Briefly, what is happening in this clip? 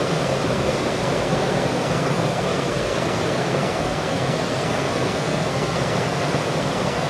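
River rapids rushing over rocks: a steady, unbroken rush of whitewater.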